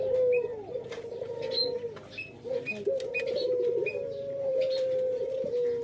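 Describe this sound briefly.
Several ringneck doves cooing over one another, a continuous run of rising-and-falling coos.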